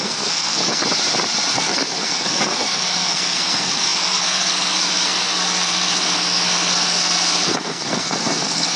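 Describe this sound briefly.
Heavy-haul truck's diesel engine running, its pitch stepping up and down several times, with a few knocks and clanks.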